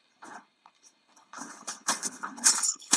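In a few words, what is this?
voice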